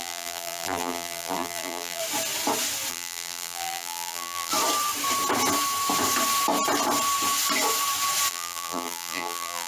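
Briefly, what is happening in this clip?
Steel spoon stirring and scraping chopped onions and tomatoes as they fry in a metal kadai. The spoon clinks against the pan in quick, irregular strokes over a steady sizzle.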